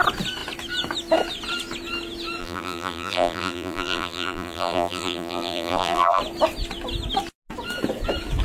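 Chickens clucking as they feed, with many short high chirps throughout and one louder call about six and a half seconds in.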